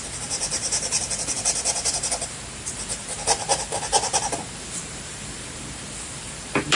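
Felt-tip marker scratching faintly on sketchbook paper in quick short strokes, colouring in a small shape. Near the end there are a few louder knocks and rustles.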